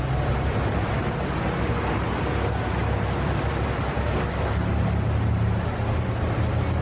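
Tour boat's engine running with a steady low drone, over the rushing, churning water of its wake.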